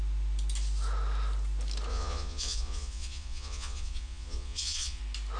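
A few scattered computer keyboard keystrokes, with a short cluster of them near the end, as text in a field is deleted and retyped. A steady low hum runs underneath.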